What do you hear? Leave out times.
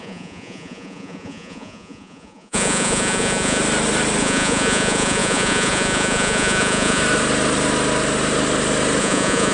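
Woodland Mills HM126 portable bandsaw mill running, its gas engine driving the band blade through a black walnut round.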